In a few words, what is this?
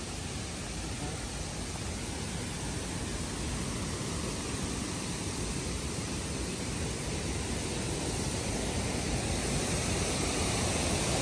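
waterfall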